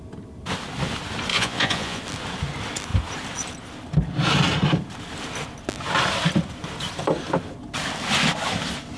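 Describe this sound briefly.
Bedding and camping gear being handled and packed away by hand: irregular rustling of fabric, zip-like scrapes and knocks.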